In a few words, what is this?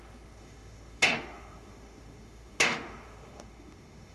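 hammer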